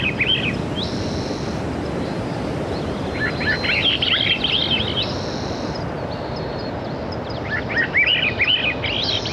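Songbird singing short phrases of quick rising and falling notes, three times about four seconds apart, with brief higher buzzy notes between phrases, over a steady rushing background noise.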